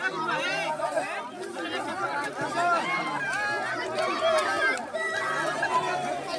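Several people talking and calling out over one another, a steady babble of voices, with one voice rising louder near the end.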